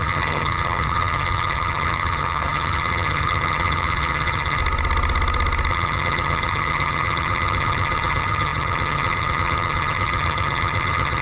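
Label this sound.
tractor engine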